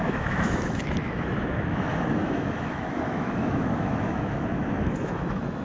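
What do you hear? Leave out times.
Surf rushing and splashing around a longboard as it rides through breaking whitewater.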